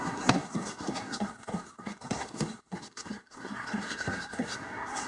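Scattered light clicks and rattles as a threaded switch is worked into a clutch pedal bracket under the dashboard by hand. A soft rushing noise sits under it at the start and again in the last second and a half.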